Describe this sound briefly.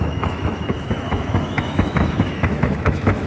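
Hoofbeats of a Colombian criollo horse in the trote y galope gait.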